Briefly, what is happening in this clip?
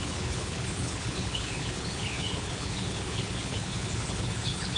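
Wild birds chirping and calling in the trees, many short quick notes, some sliding down in pitch, scattered throughout over a steady low outdoor background noise.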